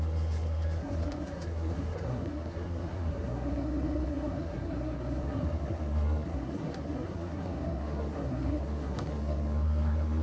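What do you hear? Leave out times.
Cummins ISC diesel engine of a 1999 Nova Bus RTS transit bus, heard from the rear seats, running with a steady low rumble.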